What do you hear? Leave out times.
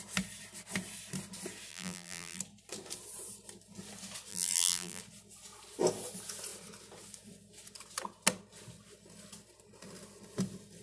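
Vinyl contact paper crackling and rustling as it is handled and worked onto a countertop.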